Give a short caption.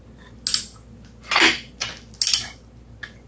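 Hand work on a small-block Chevy V8 engine block.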